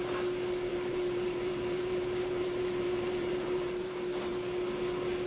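Drill press running with a steady hum, its quarter-inch bit cutting dry, without cutting fluid, through stacked 1.5-inch square steel tube pieces.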